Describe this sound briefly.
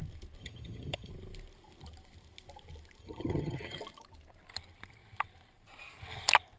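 Water rushing and sloshing around a speargun-mounted camera as the diver swims up, coming in irregular surges.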